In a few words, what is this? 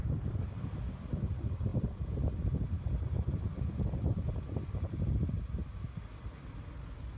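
car wind noise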